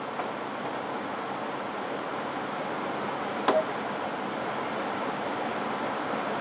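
Steady rushing airflow of a ventilated lab work cabinet's blower, with one sharp knock a little past halfway as a plastic mouse-cage lid is set down on its cage.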